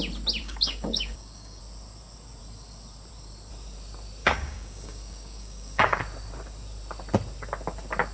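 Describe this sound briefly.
Crickets or other insects buzzing steadily at a high pitch, under a series of sharp knocks.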